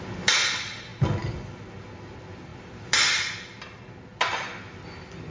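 A knife chopping the end off a cucumber: four sharp cracks and knocks about a second apart, then a quieter click near the end.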